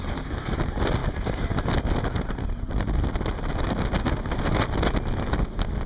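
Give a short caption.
Wind buffeting the microphone over the low rumble of a Vekoma Giant Inverted Boomerang coaster train running at speed along its track, heard from a rider's seat.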